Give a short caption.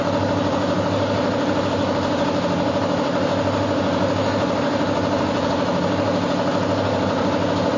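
Belt-driven two-stage reciprocating air compressor running steadily under its electric motor, the V-twin pump working at an even, unchanging pace.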